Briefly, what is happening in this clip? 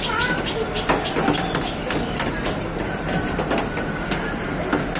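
Several birds calling over one another in short chirps and whistles.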